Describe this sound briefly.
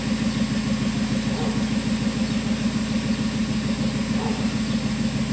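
Engine idling steadily with a low, even hum. A few short, faint bird chirps come through now and then.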